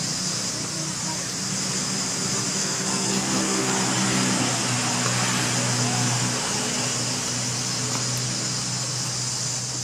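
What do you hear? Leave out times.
Steady high-pitched chorus of insects.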